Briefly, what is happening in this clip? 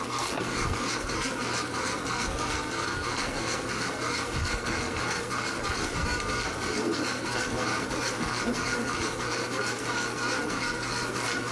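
Electric fan running with a steady hum and a fast, even ticking rattle, a sound the owner takes as a sign that the fan is dying.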